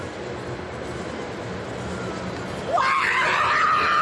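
Female hammer thrower's loud yell as she releases the hammer, starting about three seconds in with a sharp rise in pitch and then held, over a steady stadium crowd murmur.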